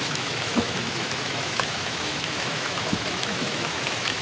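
Steady rain pattering on forest foliage, with a few louder drops ticking now and then.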